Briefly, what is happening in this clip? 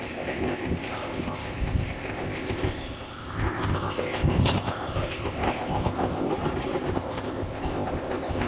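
Woven plastic sack rustling and crinkling as a hand unties its rope and rummages inside among the fish.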